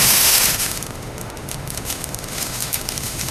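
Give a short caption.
Fabric cat play tunnel rustling and crinkling in irregular bursts as cats scramble inside it and paw at it.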